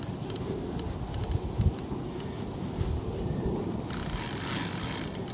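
Fixed-spool fishing reel worked while playing a hooked fish on a bent rod: a run of small irregular clicks, with a brief rasping buzz about four seconds in and more clicks near the end.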